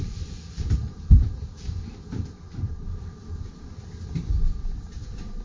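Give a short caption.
Irregular dull thumps and a few light knocks.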